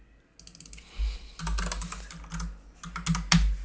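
Typing on a computer keyboard: a quick run of keystrokes lasting about three seconds, with one louder key press near the end.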